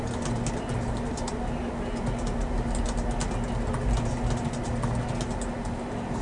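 Typing on a computer keyboard: irregular quick key clicks over a steady low hum.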